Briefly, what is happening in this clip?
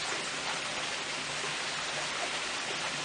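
Steady rushing of running water, like a stream or small waterfall, an even hiss that holds at one level throughout.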